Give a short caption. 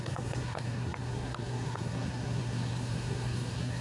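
Steady low engine drone.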